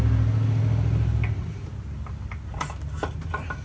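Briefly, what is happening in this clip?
Metal clinks and knocks from parts being worked loose inside an NP241DHD transfer case.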